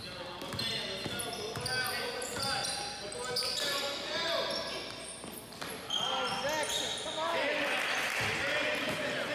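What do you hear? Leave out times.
Basketball game in a gym: a basketball bouncing on the hardwood court over players' footsteps and indistinct shouting voices, echoing in the large hall.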